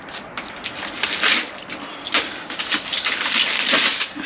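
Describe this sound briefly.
Plastic bags and snack packaging crinkling and rustling, with many sharp clicks and clinks, as a reach-grabber tool picks through a dumpster full of bagged snacks and drinks.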